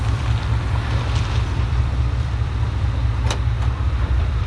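1993 Chevrolet 1500 OBS pickup driving along, its engine and exhaust a steady low sound, with one sharp click about three and a half seconds in.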